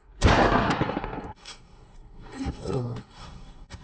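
A single rifle shot about half a second in, its sound trailing off over about a second. Near the end comes a shorter, weaker sound with a voice-like quality.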